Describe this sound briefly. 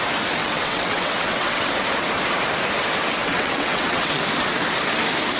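Steady rushing of tsunami floodwater, a dense, even noise with no pauses.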